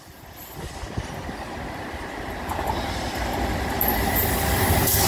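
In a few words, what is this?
passenger train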